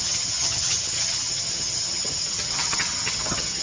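Steady high-pitched drone of insects in the surrounding vegetation, with a few faint sharp clicks and taps in the second half.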